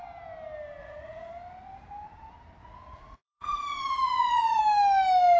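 Hungarian police car siren wailing: a slow tone glides down, climbs back up, cuts out briefly about three and a half seconds in, then returns louder and falls again.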